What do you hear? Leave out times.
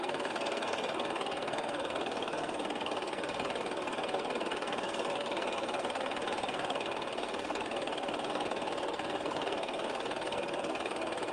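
Home-movie film projector running steadily: a constant mechanical whir with a few held hum tones.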